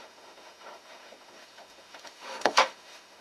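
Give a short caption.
Irregular light clicks and clinks of hand tools and parts being worked in a truck's engine bay.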